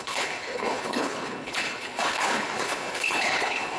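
Badminton doubles rally: several sharp racket hits on the shuttlecock, about one a second, the loudest about halfway through, with a brief squeak about three seconds in.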